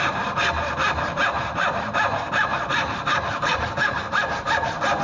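Brass-backed joinery saw (backsaw) ripping down into the end grain of a wooden block, in rapid, even strokes at a steady rhythm.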